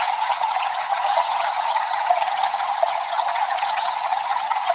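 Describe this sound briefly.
Running water trickling and splashing steadily, a bright, even sound with no low rumble.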